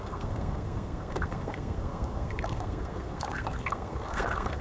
La Mailleraye-sur-Seine, France - High tide
Sounds of the Seine river, during the high tide. Water is flowing in the wrong way (going to Paris).